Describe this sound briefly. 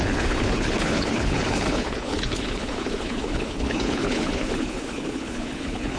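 Mountain bike rolling over a rough dirt track.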